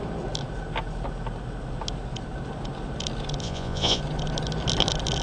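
Off-road 4x4 driving slowly up a rough, stony dirt track: a steady low engine drone with scattered clicks and rattles over the stones, growing busier and louder near the end.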